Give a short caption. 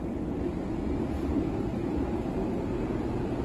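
A Berlin U-Bahn F90 train with three-phase AC traction running, heard from inside the car: a steady rumble of wheels on the rails with faint whining tones from the drive.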